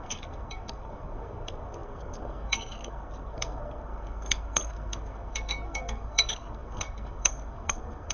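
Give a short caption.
Spoon clinking and scraping against a small glass bowl while eating.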